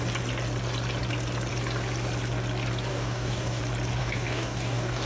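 Chicken wings deep-frying in hot canola oil in a stainless steel pot: a steady bubbling sizzle, with a few light clicks as metal tongs turn the wings against the pot. A steady low hum runs underneath.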